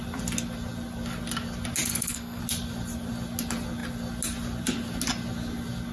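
Socket ratchet clicking as it tightens the bolt of a bolt-and-washer press that squeezes a polyurethane bushing into a shock absorber eye: a quick run of clicks a little over one and a half seconds in, then single clicks spread through the rest, over a faint steady hum.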